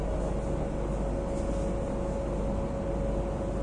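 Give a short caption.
Madrid Metro Line 9 train, unit 8427, running at a steady speed, heard from inside the carriage: a continuous deep rumble of wheels on rail with a constant motor hum on top.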